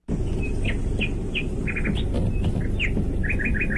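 Forest birds chirping: short high whistled notes at irregular intervals, with a quick run of four similar notes near the end, over a steady low rumble.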